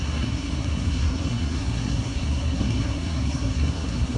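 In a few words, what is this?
machine hum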